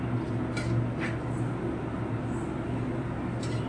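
Steady low mechanical hum of kitchen equipment, with a few faint clicks of utensils on a platter.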